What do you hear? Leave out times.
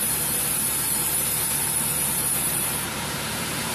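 Large sawmill band saw running steadily and cutting teak: the blade's high, hissing rasp through the wood comes in two long cuts.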